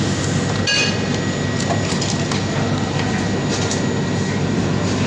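A few light clinks of a hard object, the loudest about a second in with a brief ringing, over steady background noise.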